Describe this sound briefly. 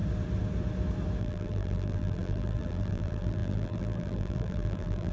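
Steady cabin noise inside an Embraer E175 airliner rolling on the ground after landing: a low rumble under a steady engine hum.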